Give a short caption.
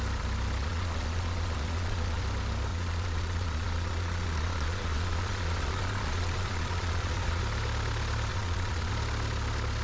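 A Cessna 172's piston engine and propeller run at low taxi power, a steady low drone that does not change.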